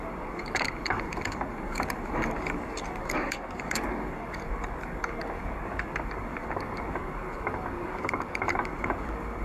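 Handling noise as a small plastic action camera is fitted onto a drone's camera gimbal and strapped down with a rubber band: scattered light clicks and taps, a cluster of them near the end, over a steady background hum.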